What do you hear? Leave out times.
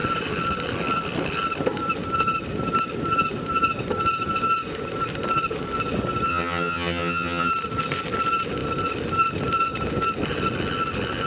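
Continuous riding noise: wind and the rumble of tyres on a snowy road, with a steady high whine.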